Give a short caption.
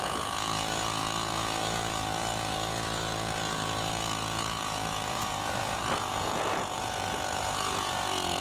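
Motorcycle engine running as the bike is ridden over desert sand.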